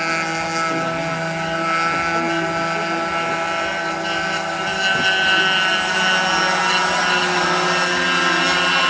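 Radio-controlled model speedboat motors running at speed on the water, a steady high-pitched whine with several overtones. A second motor's tone joins about five seconds in.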